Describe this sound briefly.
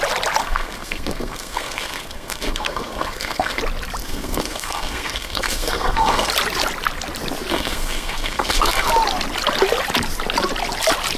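Water lapping and trickling against a kayak, with small irregular splashes.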